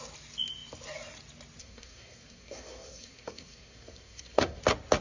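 Wooden spatula stirring and scraping cooked brinjal rice around a non-stick pan, with soft scrapes and small knocks. Near the end comes a quick run of about five loud knocks.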